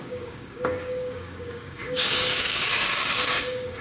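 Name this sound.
spray can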